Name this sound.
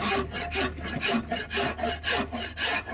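file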